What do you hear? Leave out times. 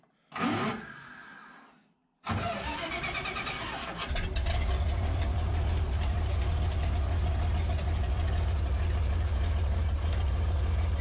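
Oliver 1850 tractor engine being started: a few clicks and a short whir.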